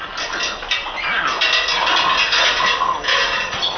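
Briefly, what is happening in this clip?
Orangutan calling.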